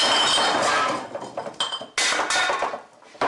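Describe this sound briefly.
Glass beer bottles clinking and knocking against a wooden tabletop, with thumps and rustling.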